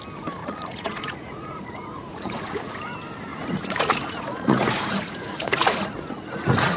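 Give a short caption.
Oars of a small rowboat working the water, with knocks and splashes at the strokes and water moving along the hull.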